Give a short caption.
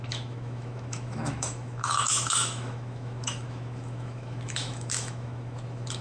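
Biting and chewing snow crab leg meat.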